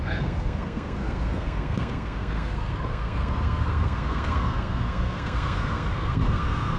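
Street ambience: a steady low rumble of traffic, with wind buffeting the microphone. A faint steady whine comes in about three seconds in, and there is a single knock near the end.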